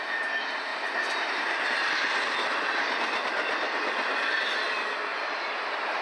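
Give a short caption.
Double-stack intermodal freight cars rolling past at close range.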